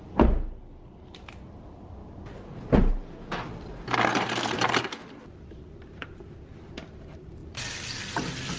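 Two heavy thumps about half a second and two and a half seconds in. Then a refrigerator door dispenser drops ice into a paper cup with a brief clattering rush, and near the end it runs a steady hissing stream of water into the cup.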